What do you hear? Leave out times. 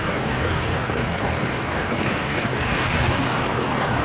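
Strong winter wind blowing snow: a steady rushing hiss with a low rumble underneath.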